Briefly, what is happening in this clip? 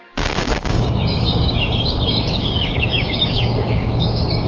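Outdoor ambience.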